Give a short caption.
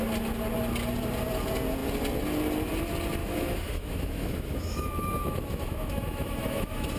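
Nissan R32 Skyline GT-R's twin-turbo straight-six engine under hard track driving, heard from inside the cabin: revs climb and fall with gear changes and corners.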